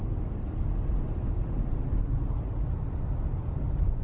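Steady low rumble of road noise inside a moving car's cabin.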